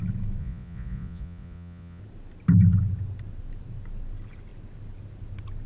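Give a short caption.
Water sloshing and lapping against a stand-up paddleboard as it is paddled across a lake.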